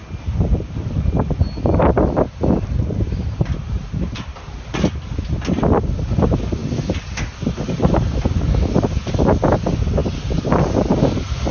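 Footsteps climbing a ship's gangway: a series of irregular knocks, with wind buffeting the microphone.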